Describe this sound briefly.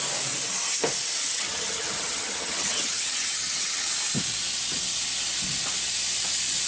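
Spray foam insulation gun hissing steadily as it sprays foam, with a few brief knocks along the way.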